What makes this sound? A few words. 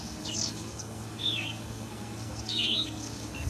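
bird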